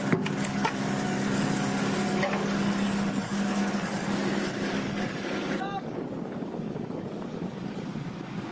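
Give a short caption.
An engine running steadily, with men's shouted calls over it now and then.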